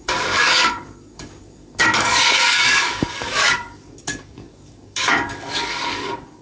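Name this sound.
metal skimmer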